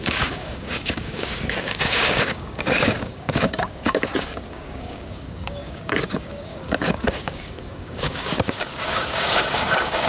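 Close handling sounds of bait being made in a steel bowl: scattered knocks and clicks from the plastic jar and bowl, then rice being squished and stirred by hand against the steel near the end.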